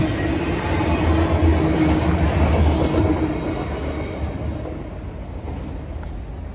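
Freight train of autorack cars rolling past on steel rails, a steady rolling noise from the wheels that fades as the last car goes by about halfway through and the train moves off.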